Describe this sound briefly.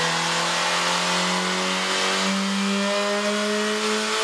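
Chevrolet Equinox 2.4-litre four-cylinder engine pulling under load on a chassis dyno, in two runs.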